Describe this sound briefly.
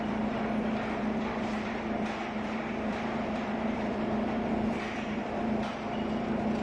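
Steel rod straightening and cutting machine running steadily with a constant hum, the rod rattling through it, and a few sharp metallic clanks now and then.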